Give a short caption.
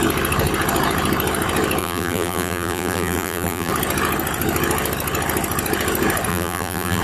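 Wooden fishing boat's engine running steadily under way, heard from on board, with a fast even beat that does not change.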